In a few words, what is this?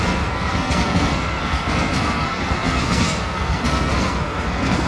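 train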